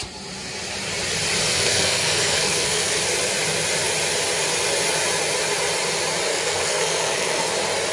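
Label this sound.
steam locomotive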